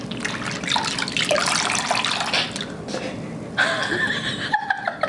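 Hands squeezing and kneading a lump of flour-and-water dough in a glass bowl of milky water, the water sloshing and splashing unevenly: the dough is being washed to rinse the starch out and leave the gluten for seitan.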